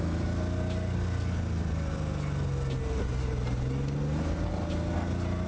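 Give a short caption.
BMW E30 325i's straight-six engine heard from inside the cabin while driving, over road noise.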